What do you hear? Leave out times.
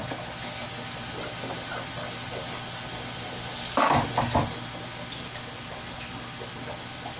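Live eels in a shallow bucket of water, held under a pole-mounted electric stunner, thrash and splash in a few sudden wet slaps.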